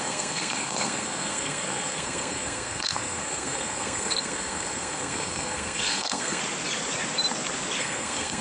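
Grassland ambience: a steady high-pitched insect whine with a few faint short chirps, broken twice by a sharp click about three seconds apart.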